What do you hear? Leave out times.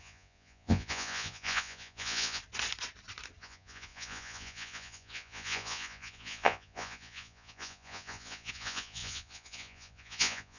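A cardboard box being opened and clear plastic bags of tea sachets being handled: irregular crinkling, rustling and crackling of plastic, with a few sharper crackles along the way.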